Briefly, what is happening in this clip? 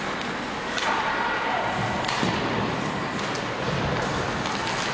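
Ice hockey play in a rink: sharp clacks and knocks from sticks, puck and boards, scattered irregularly, over a steady arena hiss with faint distant calls.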